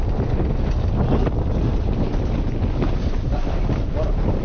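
Wind buffeting the microphone through an open car window, over the low, steady noise of the car driving across rough ground.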